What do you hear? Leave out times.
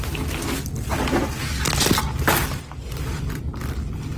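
Rustling and crinkling from hands working chenille stems and artificial flowers on a wire wreath frame.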